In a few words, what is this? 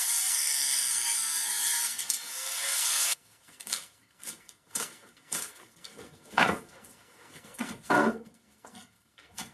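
angle grinder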